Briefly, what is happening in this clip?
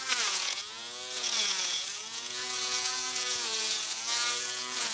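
Portable electric grass cutter running while cutting grass, its motor whine dipping and recovering in pitch.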